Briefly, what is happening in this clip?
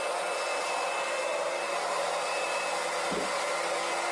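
Small electric transfer pump running steadily, pushing propylene glycol antifreeze from a bucket through a hot-water heating zone and back out a return hose to flush the air out.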